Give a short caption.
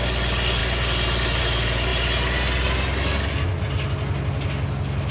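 Minneapolis-Moline six-cylinder 605 cubic inch engine running steadily, driving a Frick sawmill's large circular blade as it rips boards from a hickory log.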